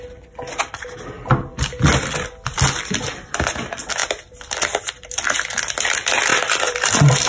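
Foil wrapper of a 2020-21 Upper Deck Series 1 hockey card pack crinkling as it is handled and torn open. A few faint ticks at first, then irregular crackling that grows denser and louder over the second half.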